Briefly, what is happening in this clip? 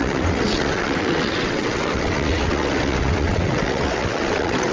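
Fast freestone river rushing over rocks in a riffle: a steady wash of moving water.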